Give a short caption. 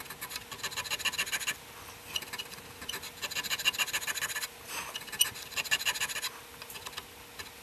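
Hand checkering tool cutting the lines of a diamond pattern into a 1911 pistol grip panel: a long run of short rasping strokes, each a quick rattle of fine ticks, with brief pauses between them. A faint steady hum sits underneath.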